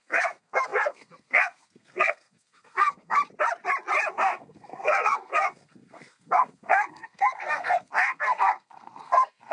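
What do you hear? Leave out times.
Dogs barking at a turtle in rapid runs of short, sharp barks with brief gaps.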